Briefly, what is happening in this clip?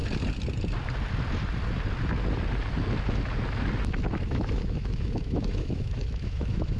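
Mountain bike rolling over a rough trail: steady rumbling noise with frequent rattles and knocks.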